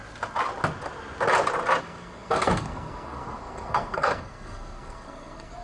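Knocks and clatters of hard equipment being handled and shifted, about five sharp ones. The loudest come about one and a half and two and a half seconds in, the second with a heavier thud, and two more close together near four seconds.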